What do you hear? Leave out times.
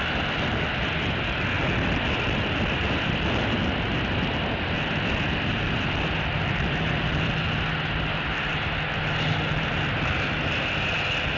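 Steady road-traffic noise mixed with wind.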